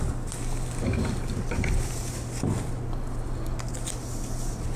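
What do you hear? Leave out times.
Handling noise from silk lavender bush stems being pulled apart and shaped by hand: light rustling with scattered sharp clicks and knocks, over a steady low hum.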